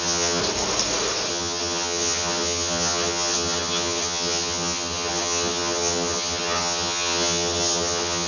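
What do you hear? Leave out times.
Chicken pieces frying in hot grease in a skillet: a steady sizzle with fine crackling.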